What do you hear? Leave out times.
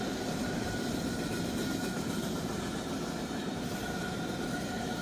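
Freight cars of a BNSF slab train rolling past close by: a steady, loud noise of wheels on rail.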